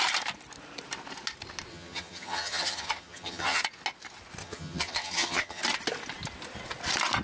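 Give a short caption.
A large mud crab's shell cracking and crunching as it is pulled apart by hand and its claws and legs are broken off, with irregular sharp cracks and short scraping crunches.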